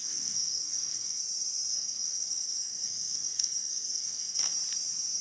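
Steady high-pitched trilling of an insect chorus in forest, unbroken throughout. A couple of faint short rustles from leaf litter and mushroom handling, one near the start and one a little over four seconds in.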